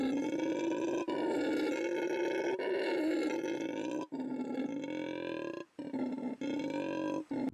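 Howler monkey calling: deep guttural roars, one long roar of about four seconds, then shorter ones with brief breaks between them.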